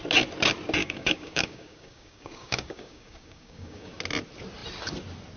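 Nylon zip tie being pulled tight, its ratchet clicking quickly for about two seconds, then a few scattered clicks and rustles as it is worked snug.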